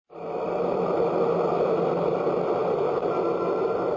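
A steady, even running noise like a motor, starting about a third of a second in after a moment of complete silence and holding level.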